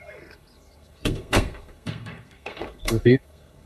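A door creaking on its hinges, falling in pitch, then a run of sharp knocks and clunks as it is worked shut. A short voiced sound comes near the end.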